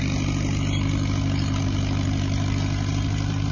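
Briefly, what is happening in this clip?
IH T-9 crawler dozer's engine running steadily under load as the machine drags and pushes snow.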